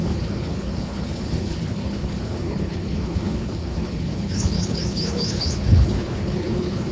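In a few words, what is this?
bird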